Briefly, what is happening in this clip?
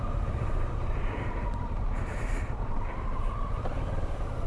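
Kawasaki Versys 650 motorcycle's parallel-twin engine running, a steady low rumble with a faint whine above it.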